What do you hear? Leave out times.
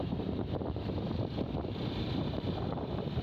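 Wind buffeting the microphone on a moving motorcycle, mixed with the motorcycle's steady running noise.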